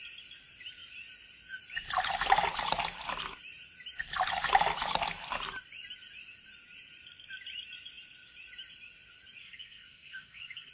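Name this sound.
pouring liquid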